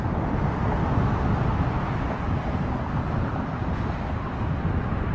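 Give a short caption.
Distant jet engines of a Boeing 737 on its landing roll.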